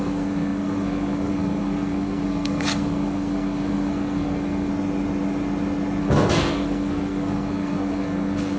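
Steady low electrical hum of a running kitchen appliance, with a light tap about two and a half seconds in and a brief metal clink and scrape about six seconds in, a spoon against the tin of desi ghee.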